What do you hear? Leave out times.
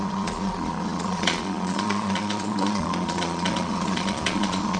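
ReBoot Master 6000 slow juicer running with a steady motor hum while its auger crushes frozen strawberries through the blank sorbet screen, giving many irregular crackling, crunching clicks.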